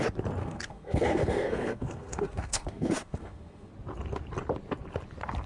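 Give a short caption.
Close-miked eating sounds of pork kimchi stew eaten with a spoon: wet chewing and mouth clicks throughout.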